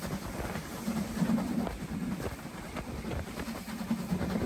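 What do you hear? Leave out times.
Lancashire & Yorkshire Railway Class 25 0-6-0 steam locomotive 52044 hauling a heavy train, heard from the coach just behind it: continuous running rumble and wheel-on-rail clatter that swells and eases.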